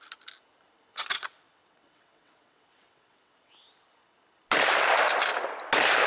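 J.C. Higgins Model 583.17 bolt-action shotgun: a few light metallic clicks as a shell is loaded and the bolt worked, then two loud shots about a second apart, each ringing out, with small bolt clicks between them.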